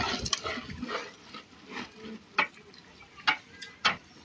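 Long-handled metal ladle stirring and scraping through thick mutton curry in a large aluminium cooking pot, then three sharp knocks, about a second apart.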